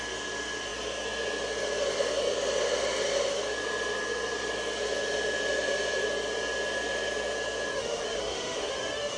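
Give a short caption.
Handheld heat gun blowing steadily over wet acrylic pour paint, a constant motor-and-fan noise with a steady whine, swelling a little at times as it is moved about.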